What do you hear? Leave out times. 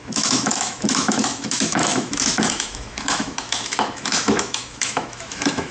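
Steel strapping being banded around a wooden crate: the metal band rattles and scrapes against the board, and a hand strapping tensioner is worked with runs of quick clicking strokes.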